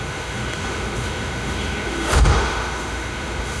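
A single heavy thump of a 2005 Spyker C8's scissor door shutting, about two and a half seconds in, over a faint steady room hum.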